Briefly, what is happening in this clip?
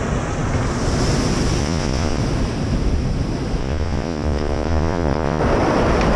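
Strong surf breaking and washing up a stony beach, with wind buffeting the microphone.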